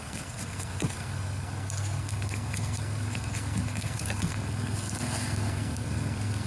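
Hand-held axe head shaving and scraping wood from the end of a wooden axe handle: a sharp click about half a second in, then a run of small clicks and scrapes.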